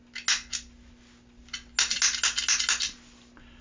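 Mechanical footswitch of a Haunted Labs Old Ruin distortion pedal clicking as it is pressed by hand: a couple of clicks in the first second, then a quick run of about eight clicks around the middle. The switch clicks audibly in the room, though the click does not go through the guitar signal.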